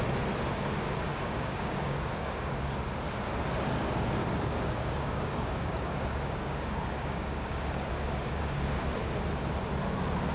南寮村, Lüdao Township - sound of the waves
sound of the waves, Traffic Sound, Dogs barking
Zoom H2n MS +XY